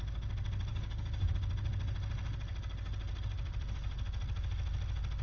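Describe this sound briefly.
Home embroidery machine running a cutwork pass with a cutwork needle: a steady mechanical hum with the needle working through the fabric.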